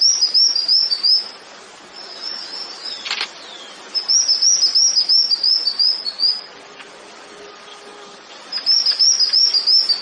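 A songbird singing three bursts of about a dozen rapid, high chirps, each burst about two seconds long and dipping slightly at its end, with quieter calls in the pauses between. A single sharp click comes about three seconds in.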